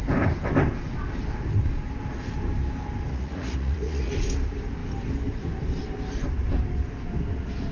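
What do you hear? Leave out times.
Class 710 electric multiple unit running at speed, heard from inside the carriage: a steady low rumble of wheels on the track with occasional knocks as they pass over rail joints.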